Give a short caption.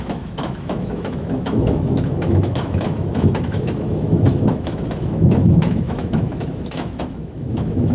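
Thunderstorm.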